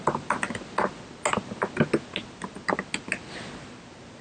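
Typing on a computer keyboard: a quick run of light keystrokes entering a short line of code, stopping about three and a half seconds in.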